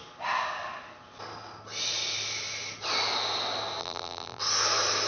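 A man breathing hard from the exertion of weighted pistol squats: four long, heavy breaths, each about a second and a half.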